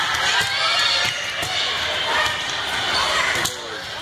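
Volleyball rally: a few sharp ball hits and thumps, with players and spectators calling out and shouting over steady crowd noise.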